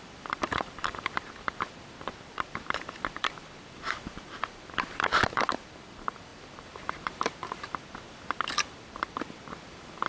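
Close crackling and rustling while pushing along a trail overgrown with tall grass: irregular sharp crackles and scrapes, thickest and loudest about five seconds in.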